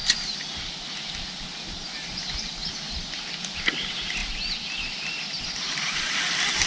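Small birds chirping and calling around the lake over a steady outdoor background. Near the end a louder hissing stretch with a few sharp clicks comes in.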